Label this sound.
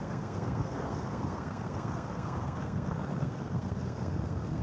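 wind and road noise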